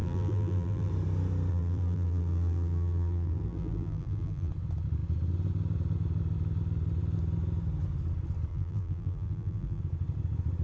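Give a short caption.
2006 Ducati Monster 620's air-cooled L-twin engine running as the motorcycle rides along. The engine note holds steady.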